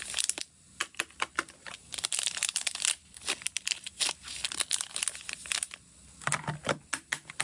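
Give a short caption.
Small plastic snack containers and their snap-lock latch lids handled close up: many sharp plastic clicks, snaps and taps, in quick runs throughout, mixed with crinkling of plastic.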